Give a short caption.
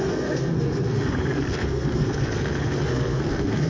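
Volvo 240 rally car's engine running hard at speed on a gravel stage, heard from inside the cabin over a steady rush of tyre and gravel noise.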